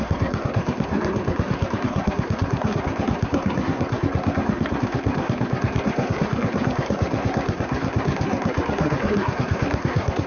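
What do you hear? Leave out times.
Wheel Horse Raider 10 garden tractor engine running steadily as the tractor drives across a lawn, with a fast, even chug of firing pulses.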